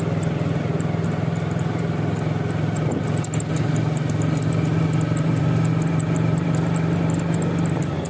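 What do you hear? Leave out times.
A vehicle's engine running steadily while driving through city traffic.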